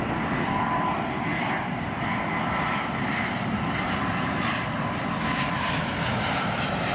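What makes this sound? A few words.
jet airliner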